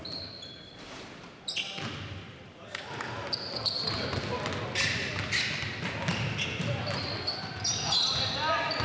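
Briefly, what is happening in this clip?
Live basketball game sound in a large echoing gym: a basketball bouncing on the hardwood floor in repeated sharp knocks, short high-pitched sneaker squeaks, and players' voices calling out on the court.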